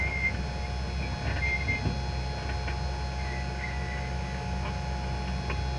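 John Deere 8430 tractor and 1790 planter running: a steady low machine rumble with a steady whine over it, and brief high chirps now and then.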